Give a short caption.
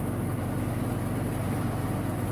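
Tractor engine running steadily under load while a Gehl 400 forage harvester chops standing corn and blows it out of its spout, a continuous loud machine drone.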